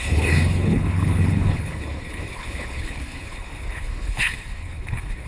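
Water splashing and rushing at a boat's side as a hooked blue marlin thrashes alongside, over a low rumble that swells for about a second and a half near the start. A single sharp knock about four and a half seconds in.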